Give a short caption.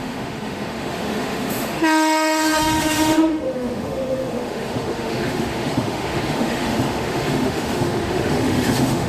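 Express train hauled by a WAP-7 electric locomotive passing close by at speed.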